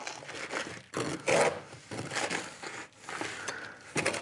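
Steel jointing iron scraping gritty, earth-damp joint mortar across a sheet-metal jointing board and packing it into a horizontal joint between brick slips: a run of irregular scrapes and crunches, loudest about one and a half seconds in and again near the end.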